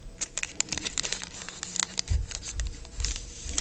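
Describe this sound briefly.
Foil baseball card pack being torn open and its wrapper crinkled.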